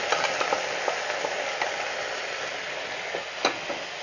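Onion and spice masala in oil sizzling steadily in a pan as cooked red cow beans are scraped in from a pressure cooker with a wooden spatula. Several light taps of the spatula are heard, with one louder knock a little after three seconds.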